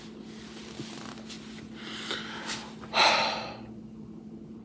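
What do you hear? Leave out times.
A person's breath.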